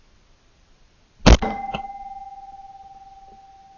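A single shotgun shot, a sharp loud report about one and a half seconds in, fired at a flying pigeon, followed by a faint click and a steady high tone that rings on for about three seconds.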